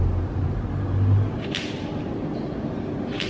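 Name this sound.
knife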